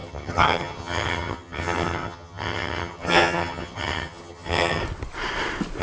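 A person breathing hard close to the microphone, with quick, even breaths about one to one and a half a second.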